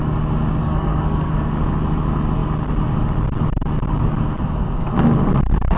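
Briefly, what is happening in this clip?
Semi truck's diesel engine and tyre noise heard from inside the cab at highway speed.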